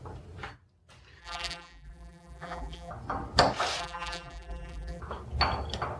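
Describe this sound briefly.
Steel clamping hardware (step blocks, a strap clamp and studs) being set down and shifted on a milling machine's T-slotted table: a handful of separate metal clanks and clinks.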